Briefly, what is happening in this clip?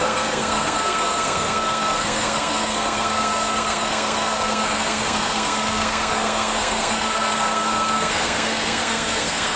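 Steady mechanical drone with a constant low hum and a faint high whine that wavers up and down, unchanging in level.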